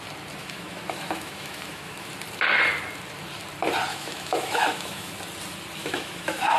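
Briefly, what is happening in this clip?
Wooden spatula stirring and scraping a potato and spice-masala mixture around a nonstick pan while it fries, over a low steady sizzle. The strokes come irregularly.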